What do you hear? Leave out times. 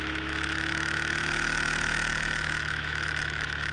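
Triumph motorcycle engine running steadily at road speed, heard from the bike itself.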